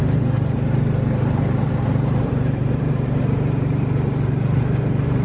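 Small engine of a ride car running steadily at a constant cruising speed, a loud even hum with a fast regular pulse, heard from aboard.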